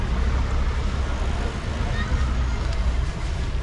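Steady low rumble of outdoor city ambience, with no distinct events.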